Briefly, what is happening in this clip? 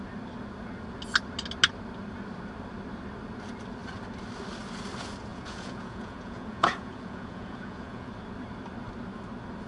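Steady low hum inside a parked car's cabin.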